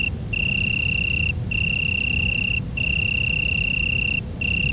Solesmeser Str., Bad Berka, Deutschland - Suburban Germany: Crickets of Summer Nights 2022-No.1
Documenting acoustic phenomena of summer nights in Germany in the year 2022.
*Binaural. Headphones recommended for spatial immersion.
Thüringen, Deutschland, 19 August 2022, 23:59